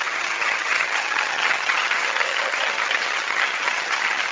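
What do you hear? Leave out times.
Audience applauding.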